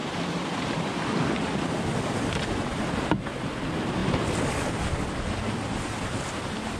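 Water rushing down a concrete canoe chute at a small river weir as an inflatable canoe slides through it. There is a single sharp knock about three and a half seconds in.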